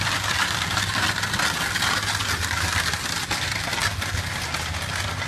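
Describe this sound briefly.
Horse-drawn carriage rolling over a gravel drive.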